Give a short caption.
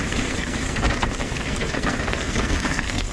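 Nukeproof Dissent 290RS downhill mountain bike clattering over rough, rocky, loose trail at speed. The tyres crunch over rock, dirt and leaves, with constant rattling knocks from the bike.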